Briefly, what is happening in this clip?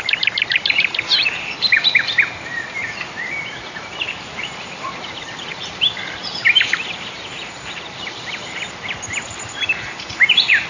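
Several songbirds singing and chirping over a steady faint outdoor hiss.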